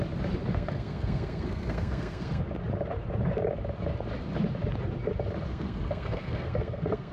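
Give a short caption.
R32 subway car running along the track, heard from inside at the front window: a steady rumble and rattle of wheels on rail and the car body.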